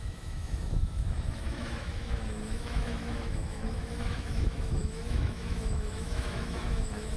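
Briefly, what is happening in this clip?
Electric 450-size radio-controlled helicopter (Chaos 450 Pro) in flight: its motor and rotor whine rises and falls in pitch as it manoeuvres, over a steady low rumble.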